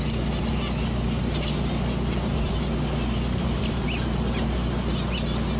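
A flock of zebra finches calling with many short, high chirps scattered throughout, over a steady low hum.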